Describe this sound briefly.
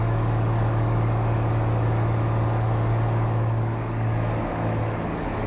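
Diesel multiple unit's underfloor diesel engine running, a steady low hum with a constant pitch.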